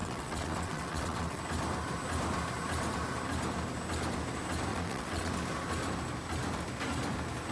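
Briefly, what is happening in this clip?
Doypack zipper pouch making machine running.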